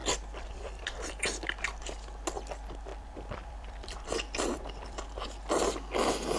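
Close-miked eating of spicy braised pork intestines: wet biting and chewing with many short smacks and clicks. The loudest part is a drawn-out sucking noise about five and a half seconds in.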